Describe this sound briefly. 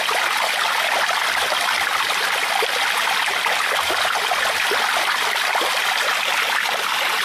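Flowing stream water, running steadily and evenly throughout.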